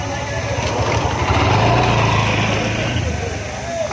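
A motor vehicle passing close by on the road, its engine hum swelling to a peak about two seconds in and then fading away.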